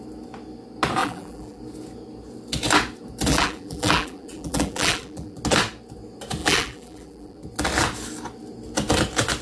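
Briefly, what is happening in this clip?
Kitchen knife dicing a red onion on a plastic cutting board.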